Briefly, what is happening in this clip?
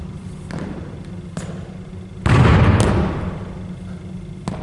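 Basketball bouncing on a hardwood gym floor.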